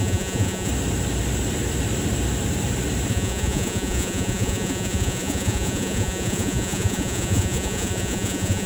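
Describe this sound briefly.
Caterpillar XQ1475 generator set running steadily under full load, about 1480 kW at 100%, with a steady high whine over the engine's rumble.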